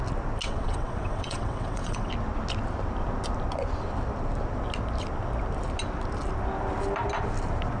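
Close-up eating sounds: a person chewing a mouthful of rice and pork, with light clicks of a spoon against a bowl scattered throughout.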